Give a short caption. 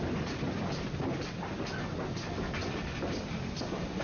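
GWR Hall class two-cylinder 4-6-0 steam locomotive under way, heard from the footplate: a steady running noise with a fast, regular beat.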